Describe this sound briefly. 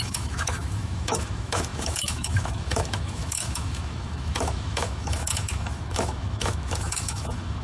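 Ratchet clicking as the plastic oil filter housing cap on a 3.6L Pentastar V6 is tightened a final quarter turn.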